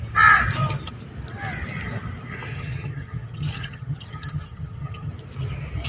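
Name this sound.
animal call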